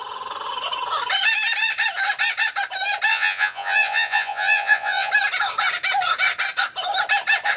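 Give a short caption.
Laughing kookaburras calling.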